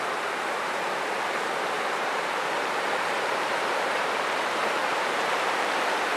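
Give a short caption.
The Tara River rushing over stones through shallow rapids.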